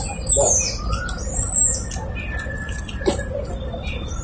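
Birds chirping: short, high calls sliding downward, repeated several times. A couple of soft knocks, the loudest about half a second in.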